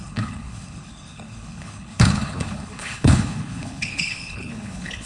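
Two loud hits of hands on a volleyball, about a second apart, each followed by a short echo.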